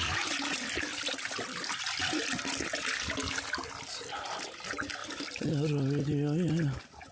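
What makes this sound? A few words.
fountain water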